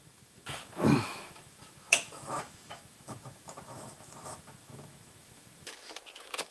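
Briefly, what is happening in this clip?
Small plastic fixing screws and their plastic bag being handled: light clicks and rustles in an irregular string.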